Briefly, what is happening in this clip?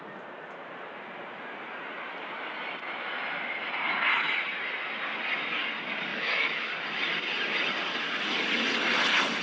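Cessna Citation XLS business jet's twin turbofan engines passing close by.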